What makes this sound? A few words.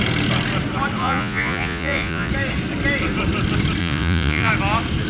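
jeep engine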